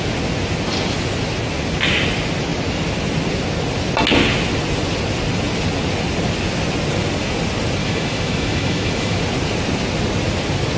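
A single snooker shot: a sharp double click, the cue tip striking the cue ball and the cue ball hitting a red almost at once, about four seconds in, over the steady hush of a quiet arena.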